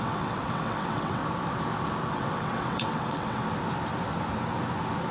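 Steady whir of an electric fan running in a small room, with a few light clicks a little past halfway, the sharpest one just over two and a half seconds in.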